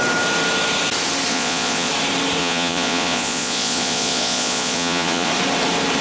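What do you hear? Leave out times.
Steady whirring hiss of running machinery.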